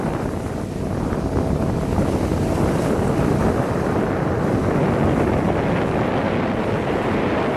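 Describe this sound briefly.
Sea water rushing and splashing along the hull of a moving boat as it pushes a bow wave, with wind buffeting the microphone.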